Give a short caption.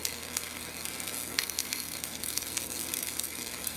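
Electric arc welding on a steel crankshaft: the arc crackles and sizzles steadily as a weld bead is run.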